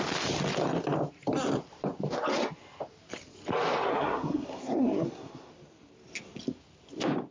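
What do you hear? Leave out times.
The long charging cable of a Tesla Gen 3 Wall Connector being uncoiled and dragged about: irregular rubbing and rustling with a series of knocks and thunks as the cable and its connector handle bump against the table.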